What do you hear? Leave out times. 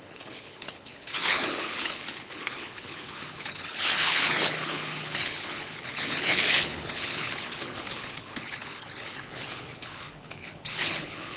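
Dry lumps of red dirt crunching and crumbling between fingers on a wire-mesh sieve.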